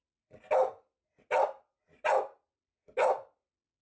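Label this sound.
dog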